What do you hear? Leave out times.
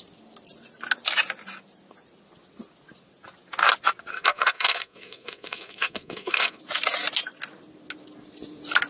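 A small brush scrubbing rust off old pliers in a plastic tray.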